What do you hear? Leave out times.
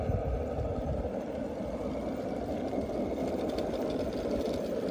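Model Mallet locomotive on a garden railway pushing a snowplow along snowy track.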